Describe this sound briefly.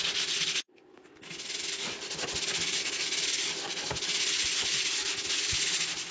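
Stiff-bristled scrubbing brush scrubbing wet floor tiles with Ajax scouring powder.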